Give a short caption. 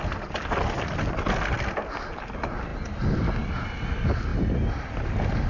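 Mondraker Crafty Carbon XR electric mountain bike descending a loose, rocky dirt trail at speed: continuous tyre noise on gravel and the rattle of the bike over bumps, with frequent sharp knocks. Heavy wind buffeting on the microphone.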